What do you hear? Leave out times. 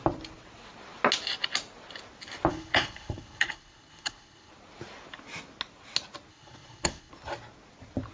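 Irregular small clicks and light scrapes of a 4 mm Allen key working the screws on an Echo chainsaw's plastic starter housing, with the saw being handled.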